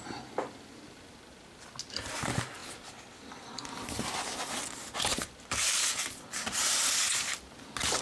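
Paper rustling and handling: a letter and a paper sticker album being moved about and picked up, in a few short rustles with light knocks, busiest in the second half.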